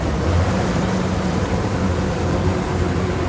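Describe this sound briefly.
Kubota DC-105X rice combine harvester running while it harvests: a loud, steady drone of its diesel engine and threshing machinery, shifting in pitch a few times.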